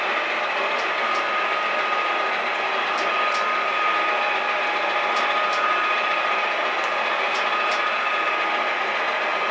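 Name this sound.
metal shaper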